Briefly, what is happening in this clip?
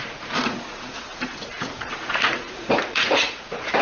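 Cardstock being handled, folded and pressed into place.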